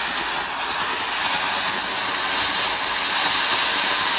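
Ground fountain firework (anar) burning, its jet of sparks giving a steady rushing hiss that grows a little louder near the end.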